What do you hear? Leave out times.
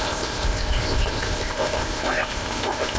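Chickens and a young turkey feeding in a pen, making scattered soft peeps and chirps over a low rumble of wind on the microphone.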